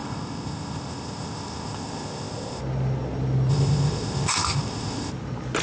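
Smartphone camera shutter sound: one quick double click about four and a half seconds in, as a photo is taken. A few faint handling clicks of the phone follow near the end.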